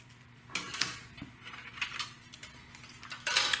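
Hard plastic and metal parts being handled: a few light clicks and knocks as the plastic reflector is pulled out of an LED floodlight's aluminum housing, with a louder clatter near the end.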